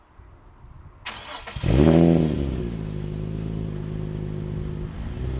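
Nissan 350Z's 3.5-litre V6 cranked over by the starter and catching about two seconds in, the revs flaring up briefly, then dropping back to a steady idle through the exhaust.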